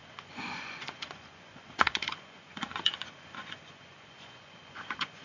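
Small Lego plastic pieces clicking and clattering as they are pried loose with a metal pick and handled: irregular clusters of light, sharp clicks, the loudest group a little over one and a half seconds in.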